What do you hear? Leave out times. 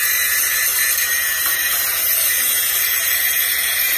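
Large angle grinder grinding the edge of an excavator bucket's steel plate: a steady high whine with a harsh hiss of the disc on steel.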